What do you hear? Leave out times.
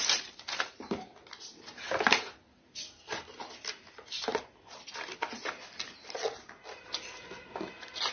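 Handling noise.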